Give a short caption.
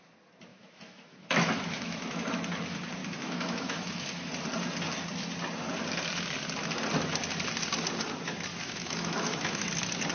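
Soap paper-wrapping packing machine running with a fast, even mechanical rattle.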